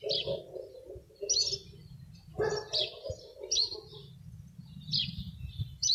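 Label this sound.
birds and cats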